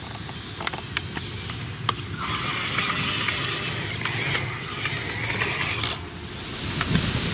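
Small RC crawler's 370 electric motor and gearbox running in two spells of a few seconds each, with scattered light clicks as it crawls over bark and roots.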